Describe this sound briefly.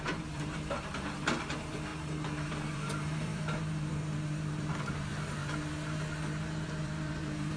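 Komatsu PC300 hydraulic excavator's diesel engine running steadily under load.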